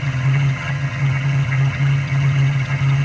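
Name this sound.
dragster engine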